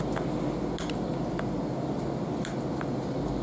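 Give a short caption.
Small, faint clicks of metal tweezers picking at rhinestones inside a plastic rhinestone wheel, with three sharper ticks among them, over quiet room tone.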